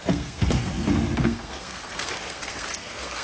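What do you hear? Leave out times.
Pond water splashing and trickling against a steady wash of water noise as hands work koi bags and a floating basket in the pond.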